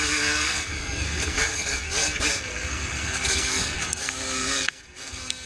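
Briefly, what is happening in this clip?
1982 Suzuki RM125X's two-stroke single-cylinder engine revving up and down under riding, its pitch rising and falling with the throttle and gear changes.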